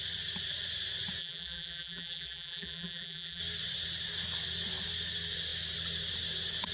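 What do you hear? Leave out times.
Steady, high-pitched chorus of insects, a dense even buzz that never changes.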